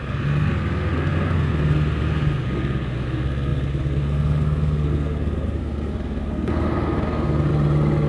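Ford 4x4 pickup truck's engine running steadily as the truck drives along a rough dirt track. The sound changes abruptly about two-thirds of the way through.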